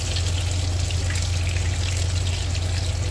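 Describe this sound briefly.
Whole boiled, peeled potatoes sizzling and crackling in hot mustard oil in a frying pan, over a steady low hum.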